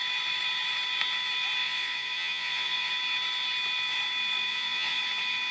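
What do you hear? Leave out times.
Emerson five-tube AM radio's speaker sounding a steady test tone from a signal generator over hiss while its IF stage is being aligned; the tone holds a fixed pitch with overtones, its loudness swelling and dipping a little.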